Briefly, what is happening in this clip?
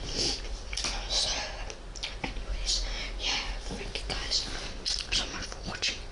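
Close-up whispering into the microphone, hissy and breathy, broken by many sharp mouth clicks.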